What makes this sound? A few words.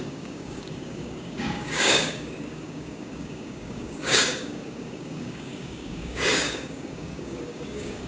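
breathing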